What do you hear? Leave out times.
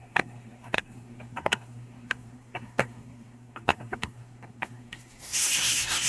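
A stylus clicks against a tablet screen during handwriting: a dozen or so sharp, irregular clicks.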